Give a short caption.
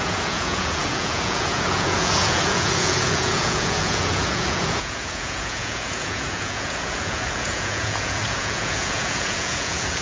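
Steady rumble of road traffic mixed with the rushing of floodwater in a concrete creek channel.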